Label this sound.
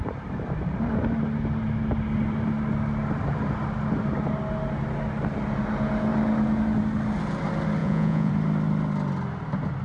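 car engine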